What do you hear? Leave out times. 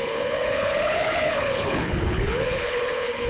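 Brushless motors and 5-inch propellers of a ZMR250 quadcopter (T-Motor 1806 2300kv) whining as heard onboard, the pitch swinging up and down with throttle during freestyle flying, with a steady hiss of air.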